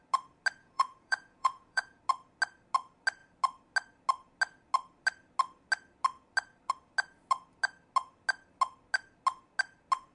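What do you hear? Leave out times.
Metronome clicking at 92 beats per minute, subdivided into eighth notes.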